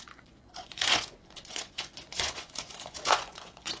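Foil trading-card pack wrapper crinkling and cards rustling as they are handled, in a run of short dry swishes, with louder ones about a second in and past three seconds in.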